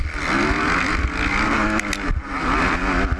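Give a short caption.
Onboard sound of a dirt bike's engine racing on a motocross track, the revs rising and falling again and again as the rider throttles up and backs off, with frequent short knocks cutting through.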